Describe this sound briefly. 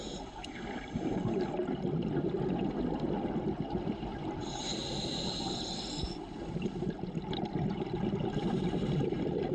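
Scuba diver breathing through a regulator underwater.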